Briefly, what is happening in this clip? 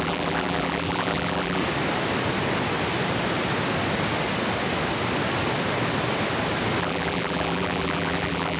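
The Cascade de l'Éventail, a tall tiered waterfall on the Hérisson, pouring in heavy flow: a steady rush of falling water.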